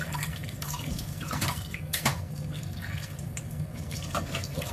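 Hands rubbing and squeezing raw chicken thighs in vinegar water in a stainless steel bowl: wet squelching, splashing and dripping with many small irregular clicks. A steady low hum runs underneath.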